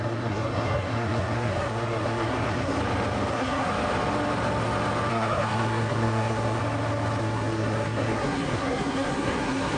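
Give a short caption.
CSX double-stack container train passing.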